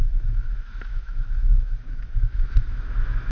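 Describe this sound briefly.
Wind buffeting the body-mounted action camera's microphone during a downhill ski run, a continuous rumble, with the skis hissing and scraping over packed, chopped-up piste snow.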